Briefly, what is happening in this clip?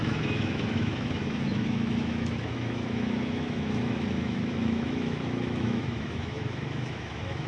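Traffic on a rain-wet street.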